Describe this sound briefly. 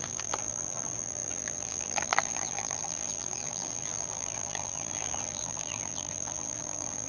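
Steady high-pitched insect drone.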